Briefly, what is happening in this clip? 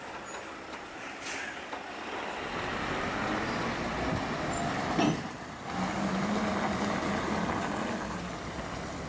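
Scania R730's V8 diesel engine pulling a heavy low-loader, growing louder as the truck comes up and passes, with road and trailer noise.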